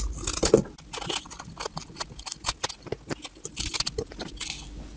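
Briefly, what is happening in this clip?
Small kitchen knife cutting and scraping through raw zucchini: a run of short, crisp cuts as the skin is pared off a ring and the seedy flesh is cut out.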